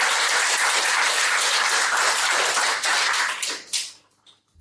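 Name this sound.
applause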